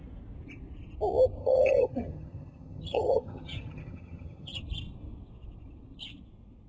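Spotted dove cooing: a phrase of two or three low, hooting coos about a second in, then one more coo a little past the middle. Brief high chirps of small birds come in between.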